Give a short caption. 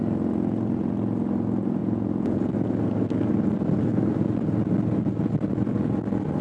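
Harley-Davidson Electra Glide Standard's Milwaukee-Eight V-twin engine running steadily at highway cruising speed, heard from on the bike.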